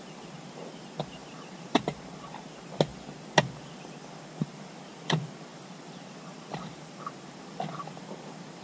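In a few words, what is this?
hand tool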